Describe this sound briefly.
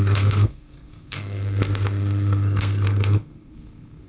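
High-voltage arc from a microwave oven transformer, drawn off a leaf with a probe and struck over and over.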